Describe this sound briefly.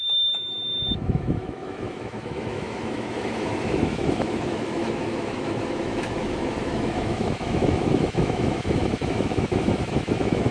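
Komatsu PC138US-8 excavator's diesel engine starting.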